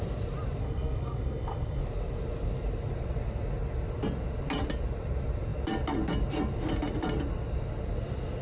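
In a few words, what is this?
pouring liquid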